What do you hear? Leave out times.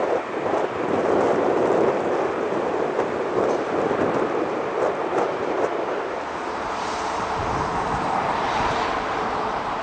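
Jet engine noise of a twin-engine airliner coming in to land, a steady rushing sound mixed with wind on the microphone.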